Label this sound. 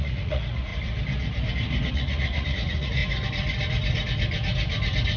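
car engine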